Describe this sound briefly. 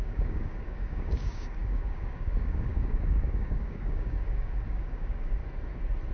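Steady low rumble of a 2019 Toyota 4Runner crawling along a rutted dirt trail, heard from inside the cab.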